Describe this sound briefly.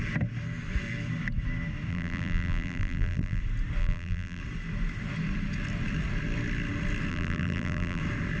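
Four-stroke 250 cc single-cylinder motocross bike engine, a KTM SX-F 250, running hard under race throttle with wind noise.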